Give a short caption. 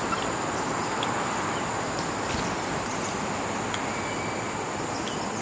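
Outdoor ambience: a steady high-pitched insect drone over an even background hiss.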